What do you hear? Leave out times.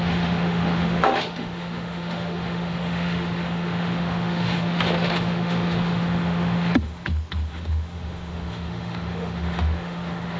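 Steady low electrical hum over hiss, typical of an old analogue videotape recording, with scattered faint clicks and scratches.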